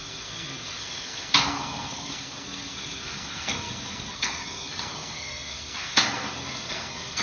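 Hammer blows on a steel chassis frame: five irregular metallic strikes, the two loudest about one and a half seconds in and about five and a half seconds in, each with a short ring, over a steady factory background noise.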